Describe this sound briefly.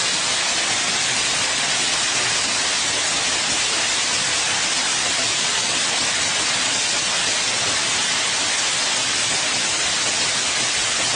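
Heavy hail falling: a loud, steady hiss of hailstones pelting the ground.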